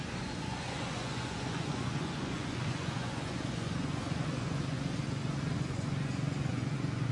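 Motor vehicle engine running steadily, a constant low rumble.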